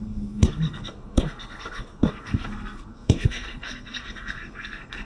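Stylus writing on a tablet screen: about five sharp taps as the pen touches down for each stroke, with faint scratching between them.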